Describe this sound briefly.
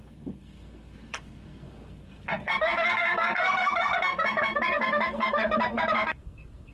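Goose calling, loud and close.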